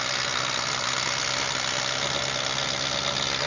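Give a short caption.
Milwaukee cordless impact driver hammering steadily under load as it drives a 1.5-inch spade bit through a wooden board.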